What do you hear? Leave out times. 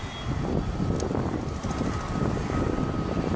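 Airbus A320neo jet engines heard from a distance as the airliner taxis on the runway: a low, uneven rumble.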